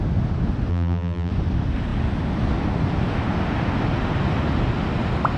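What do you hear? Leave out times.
Steady rush of surf on a sandy shore, mixed with wind buffeting the microphone.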